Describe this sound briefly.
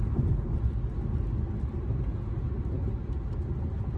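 Car cabin road noise: a steady low rumble of tyres and engine while driving on a rain-wet freeway.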